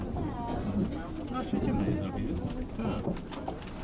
Poznan, Winogrady district, PST route - tram line 16
traveling on the fast tram route towards Piatkowo district (big residential district in north of Poznan). the tram car is an old model from the 80s. most of its parts rattle, vibrate, grind and whine during the ride. tram is full of passengers. conversations, phone calls, sighs due to crowd.